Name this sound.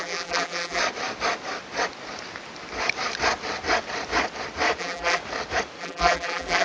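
bow saw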